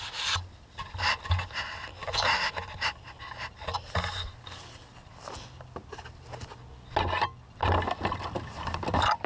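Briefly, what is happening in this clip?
Close rubbing and scraping against a spear-mounted GoPro camera.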